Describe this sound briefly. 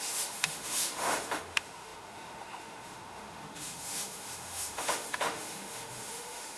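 Paintbrush stroking paint onto wooden woodwork: soft swishing strokes in two spells, with a couple of light clicks in the first.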